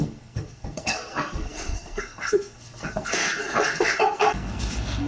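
Pet ducks on a hardwood floor: light pattering taps of their feet, with several short soft calls in the second half.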